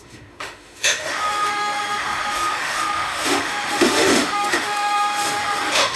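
Electric hoist motor running steadily while lowering a small garden tractor, with a steady whine over a low hum. It starts about half a second in and cuts off suddenly near the end.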